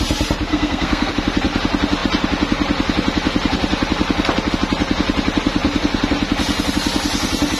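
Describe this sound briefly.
Engine of a home-built mobile circular sawmill running steadily, driving the saw blade, with an even rapid pulse that holds throughout.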